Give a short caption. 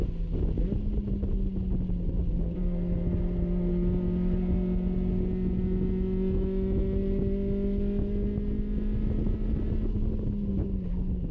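Honda Civic's SOHC D16A6 four-cylinder engine pulling hard around a track lap, heard from inside the cabin with wind and road noise. The engine note climbs slowly through each gear.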